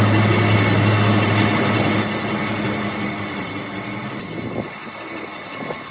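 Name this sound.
machine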